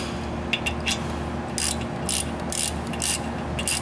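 Socket-wrench ratchet clicking in short bursts, about one every half second, as a brake caliper bolt is run down and tightened.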